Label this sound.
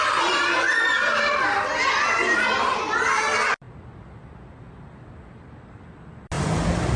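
children; traffic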